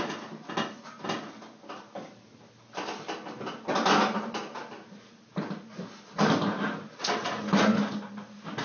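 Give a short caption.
Stiebel Eltron CK15E wall heater's housing being worked onto its wall bracket by hand.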